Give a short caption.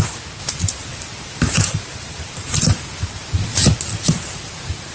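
Knife work on a split log.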